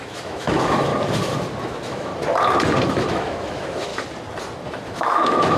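Bowling ball landing on the lane and rolling, then a crash of pins about two and a half seconds in; another loud pin crash, with ringing, comes near the end.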